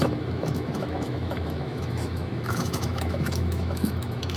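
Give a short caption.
Steady low electrical hum with scattered light clicks and taps, as the phone is handled on the bench.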